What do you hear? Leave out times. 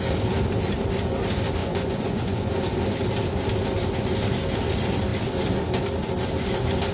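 Steel boning-knife blade stroked back and forth on a wet 3000-grit finishing whetstone: a run of soft, repeated scraping strokes as the edge is refined.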